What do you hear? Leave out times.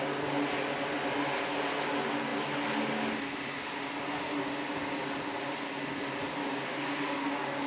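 Jet aircraft engines running on an aircraft carrier's flight deck: a loud, steady rush with a high whine.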